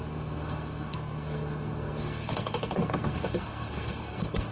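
Small metal parts of a disassembled ABS modulator clicking and tapping against the aluminium body and the workbench as they are handled: a short run of light rattling clicks midway, then two sharp knocks near the end, over a steady low hum.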